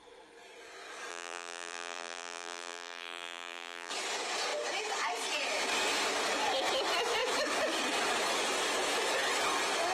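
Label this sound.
noise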